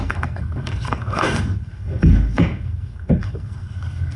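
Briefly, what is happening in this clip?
Paper and craft materials handled on a tabletop: irregular rustles and crinkles with clicks and knocks of small objects being picked up and set down.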